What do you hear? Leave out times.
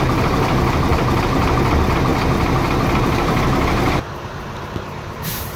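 The twin-turbo air-cooled V8 diesel of a 1988 Iveco 260.30 6x6 tipper truck running steadily up close.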